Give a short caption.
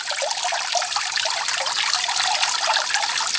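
Water trickling and splashing steadily as it runs out of bamboo pipes into a small pond.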